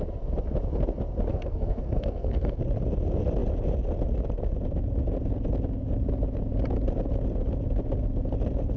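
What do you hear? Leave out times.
Honda VTX1300C motorcycle riding at a steady speed.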